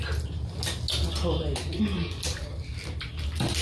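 Eating a seafood boil by hand: scattered wet clicks and snaps of crab shells and seafood being picked apart, with finger-licking and mouth noises. A voice murmurs faintly partway through.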